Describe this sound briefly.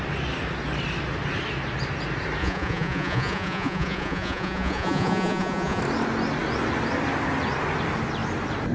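Outdoor ambience.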